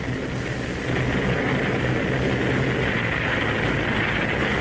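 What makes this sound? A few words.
aircraft engine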